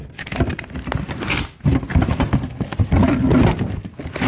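Papers, envelopes and cloth rustling and crinkling as gloved hands rummage through a plastic storage tote, with irregular small knocks and scrapes of things being shifted.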